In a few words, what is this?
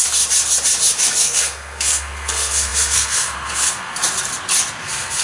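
scrubbing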